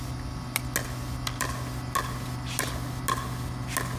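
Pickleball paddles volleying a plastic pickleball back and forth at the net: a steady run of sharp pops, about two a second.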